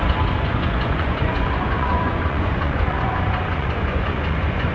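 Street traffic: the engines of vans and trucks idling and running in slow traffic, a steady low rumble.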